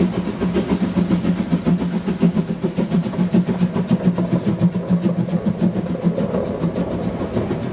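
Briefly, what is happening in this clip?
Narrow-gauge steam locomotive hauling a freight train, its exhaust beats and running gear growing louder as it approaches.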